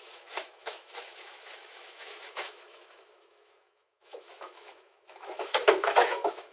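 Aluminium foil and plastic bags rustling and crinkling as they are handled, in irregular bursts. The loudest burst comes near the end, with a few dull knocks.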